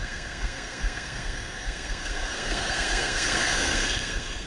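Gentle ocean surf washing around the wader. A small wave foams in and swells loudest about two and a half to three and a half seconds in, then eases.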